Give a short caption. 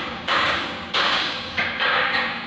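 Hammer blows on steel beams, about a dozen sharp metallic strikes in three bunches, each ringing briefly. A steady low hum runs underneath.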